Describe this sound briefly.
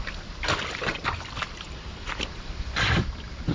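Shovel digging in wet clay loam in a trench flooded with groundwater: irregular squelches, scrapes and sloshes of muddy water.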